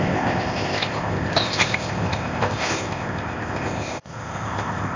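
Steady outdoor background noise, a rushing hum, with a few faint knocks about one to two seconds in. The sound cuts out for a moment about four seconds in.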